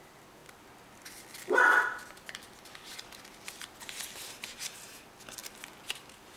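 Origami paper being folded and creased by hand, with faint scattered rustles and crackles. One short, loud yelp about one and a half seconds in.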